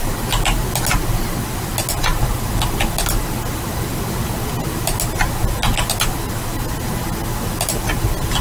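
Computer keyboard keystrokes: short, sharp clicks, often in pairs or small clusters, scattered every second or so as Ctrl+R shortcuts are pressed.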